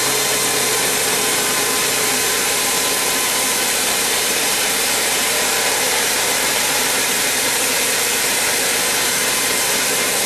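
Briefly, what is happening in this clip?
Sawmill band saw cutting lengthwise through a huge mahogany log.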